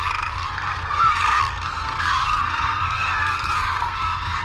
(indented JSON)
{
  "title": "Sho, Izumi, Kagoshima Prefecture, Japan - Crane soundscape ...",
  "date": "2008-02-18 08:30:00",
  "description": "Arasaki Crane Centre ... Izumi ... calls and flight calls from white naped cranes and hooded cranes ... cold windy sunny morning ... Telinga Pro DAT 5 to Sony Minidisk ... background noise ... wheezing whistles from young birds ...",
  "latitude": "32.10",
  "longitude": "130.27",
  "altitude": "3",
  "timezone": "Asia/Tokyo"
}